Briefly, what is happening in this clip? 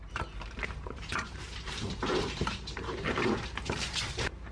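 Eggs cracked against a glass mug and beaten with a small wire whisk.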